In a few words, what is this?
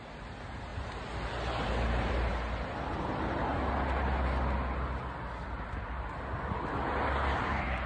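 wind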